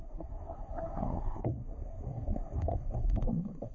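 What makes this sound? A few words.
water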